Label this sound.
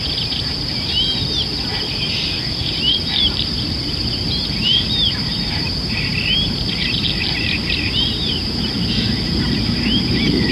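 insects and birds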